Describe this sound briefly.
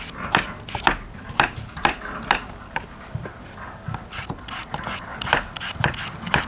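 Knife chopping peeled mango on a wooden chopping board.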